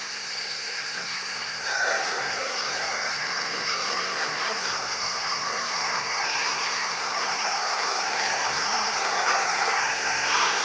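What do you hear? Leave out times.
Steady outdoor background hiss that slowly grows louder.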